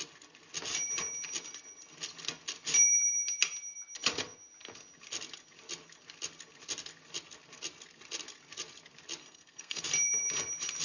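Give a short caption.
Facit C1-13 hand-cranked pinwheel mechanical calculator working through a long division: the crank turns and keys give steady clicking and rattling.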